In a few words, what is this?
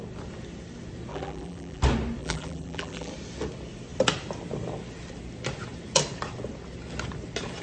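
spatula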